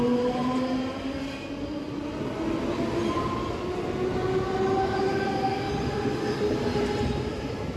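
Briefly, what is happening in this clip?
Central Railway suburban EMU local train pulling out. The whine of its electric traction motors rises steadily in pitch as it gathers speed, over the rumble of its wheels on the rails.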